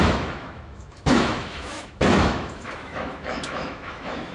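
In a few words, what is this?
rifle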